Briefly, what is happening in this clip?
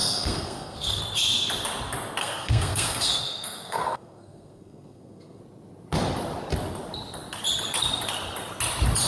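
Four table tennis rallies, each a quick run of sharp clicks as the ball strikes the rackets and the table, separated by short, quieter gaps.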